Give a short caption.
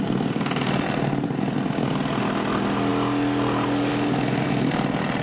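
Reciprocating saw (sawzall) cutting through a boat's fiberglass hatch coaming. It starts with two short bursts.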